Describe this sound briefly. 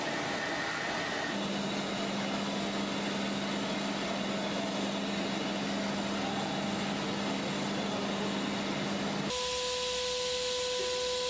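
Matsuura 5-axis CNC machining centres cutting metal parts: a dense hiss of cutting and coolant with steady whining tones from the spindle and tool. The tones and hiss change abruptly several times.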